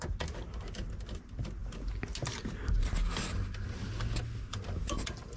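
Scattered light clicks, taps and rattles of hands working plastic dash trim and a wiring harness under a pickup's steering column, with a dull bump a little after the middle and a faint low hum for a second or so after it.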